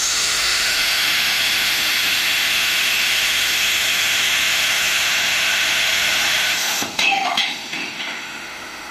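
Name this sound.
plasma cutter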